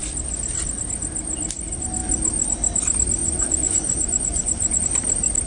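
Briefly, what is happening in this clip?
Insects trilling in a steady, high-pitched, fast-pulsing drone, with a few sharp clicks and light crackling from a small wood fire being fed with sticks.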